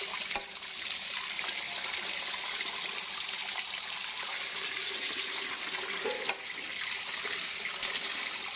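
Steady running water splashing onto a raw pig's head in a stainless steel basin as it is rinsed. The water stops abruptly near the end.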